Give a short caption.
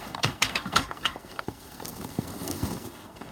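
Scattered clicks, knocks and rattles of hands handling an ATV's controls and ignition key, with the engine not running.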